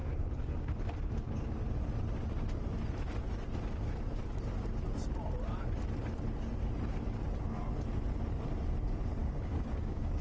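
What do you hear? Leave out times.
Vehicle driving on a gravel road, heard from inside the cab: a steady low rumble of engine and tyres, with scattered small ticks.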